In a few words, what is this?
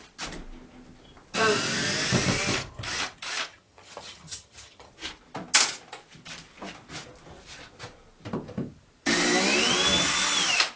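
power drill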